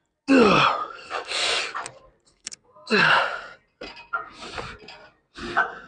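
A weightlifter's strained grunts and forceful exhalations through a heavy set of seated cable rows: two loud groans dropping in pitch, about half a second in and again near the middle, with hard hissing breaths and smaller grunts between them.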